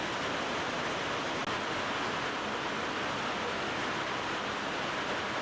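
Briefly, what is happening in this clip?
Heavy rain pouring steadily, a dense, even hiss of downpour falling through tree leaves and splashing on puddled pavement.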